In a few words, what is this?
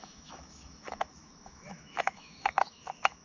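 fishing reel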